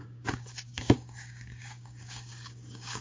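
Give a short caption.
Cardboard baseball cards (1987 Fleer) being thumbed through by hand, slid and flicked off a stack one at a time: soft scattered rustles and small clicks.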